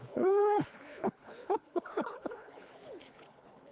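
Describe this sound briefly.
Shallow river water splashing as a hooked sockeye salmon thrashes at the surface beside a landing net.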